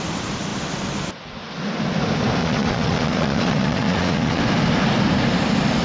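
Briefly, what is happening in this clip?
Steady rushing of a stream's flowing water.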